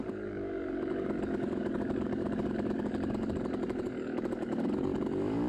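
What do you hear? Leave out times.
Dirt bike engine heard close from on board, its pitch rising and falling as the throttle is worked along a trail, with short lifts off the throttle.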